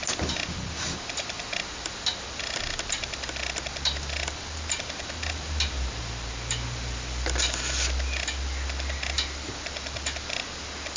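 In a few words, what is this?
grandfather clock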